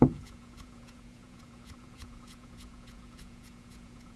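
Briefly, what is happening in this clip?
Small handling noises while a tiny plastic figure is brush-painted.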